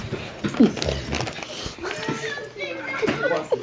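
Dogs tussling over a cloth Christmas stocking, with short dog vocalizations; the loudest, sharp one comes about a second in.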